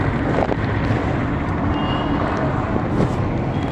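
Steady street traffic noise from road vehicles, with a couple of sharp knocks near the start and a short high beep about two seconds in.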